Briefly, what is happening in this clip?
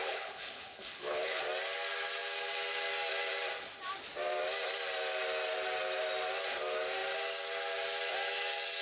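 A steam locomotive's chime whistle blows several notes at once in three blasts.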